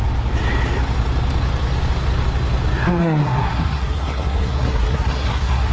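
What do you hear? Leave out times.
Steady low rumble of street traffic and idling vehicle engines at a taxi rank.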